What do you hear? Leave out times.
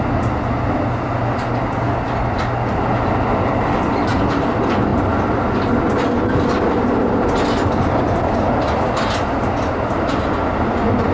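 Keikyu 1000 series (1890 subgroup) electric train running at speed: a steady rumble of wheels on rail with scattered clicks and a few thumps over the track.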